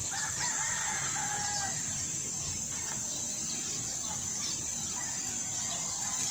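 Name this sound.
rooster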